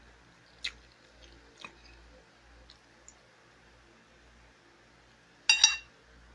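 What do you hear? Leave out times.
Someone eating noodles: soft chewing and mouth clicks, with a metal spoon clinking against the bowl several times.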